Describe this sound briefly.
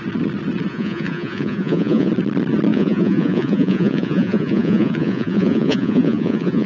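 Steady rain and wind noise on an outdoor nest-cam microphone.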